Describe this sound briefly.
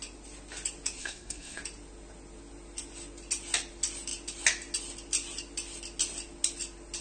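Handheld vegetable peeler scraping down a carrot in quick repeated strokes, with light clicks and knocks against a plastic cutting board.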